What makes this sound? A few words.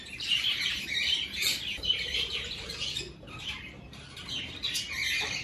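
budgerigar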